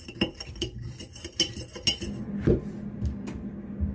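Metal spoon stirring sugar into soy-sauce liquid in a glass measuring jug, rapidly clinking against the glass for about two seconds. A few separate knocks follow, the loudest near the three-quarter mark.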